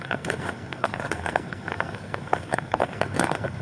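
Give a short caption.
Irregular light clicks and taps.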